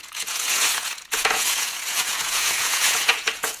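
Plastic courier mailer crinkling and crackling as it is slit with a hobby knife and pulled open, with a short lull a little over a second in.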